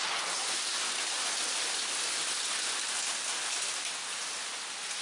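Hailstorm downpour: rain and small hailstones pelting pavement and roofs, a steady dense hiss with fine ticks of impacts.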